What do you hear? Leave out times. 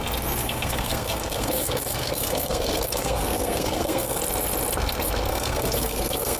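Gear oil dripping into a drain pan: faint, scattered small drips.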